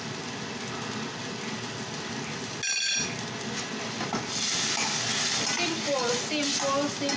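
Food sizzling in a frying pan over a gas burner as it is stirred with a utensil, with a steady frying hiss. About two and a half seconds in comes one short, loud ringing clink.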